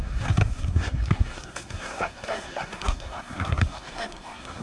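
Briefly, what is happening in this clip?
Footsteps of a person walking over dry grass and dirt, a run of short irregular crunches. Stretches of low rumbling noise sit on the microphone.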